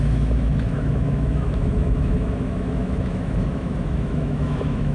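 Steady low rumble of a van's engine and road noise, heard from inside the cab while driving.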